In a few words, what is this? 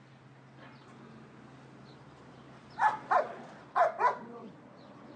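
dog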